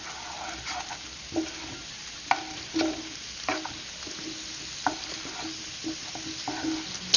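A wooden spatula stirring and tossing chicken pieces through a thick sauce in a frying pan, with irregular knocks and scrapes against the pan, a sharper one near the end, over a faint steady sizzle.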